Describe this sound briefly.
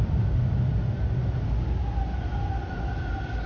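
Subway train braking into a station and coming to a stop: a low rumble fades as it slows.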